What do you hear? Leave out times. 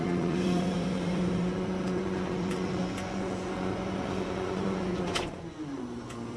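Front-load garbage truck's engine heard from inside the cab, idling.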